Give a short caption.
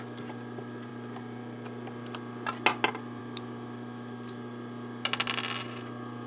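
Sewing machine's metal bobbin and bobbin case handled during a bobbin change after the bobbin thread ran out: scattered light metallic clicks and clinks.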